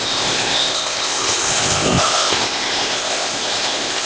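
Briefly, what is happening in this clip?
Handheld electric angle grinder grinding a welded steel scrap-metal sculpture.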